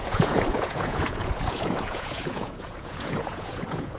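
Floodwater splashing and sloshing around legs wading thigh-deep, mixed with rubbing and knocks from a handheld camera brushing against clothing; it grows quieter about two-thirds of the way through.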